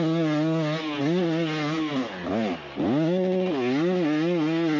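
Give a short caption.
KTM dirt bike engine running hard up a steep hill, its pitch wavering constantly with the throttle.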